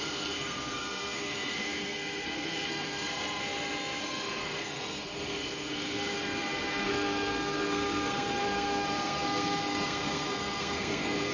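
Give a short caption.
Spindle of a CF-DZ1625ATC1 CNC router routing a circular ring out of a wood panel: a steady whine over the rush of cutting.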